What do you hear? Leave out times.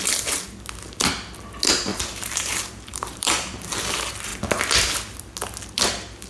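Clear slime packed with plastic beads and glitter being pressed, poked and stretched by hand: clusters of sticky crackling and popping with short pauses between.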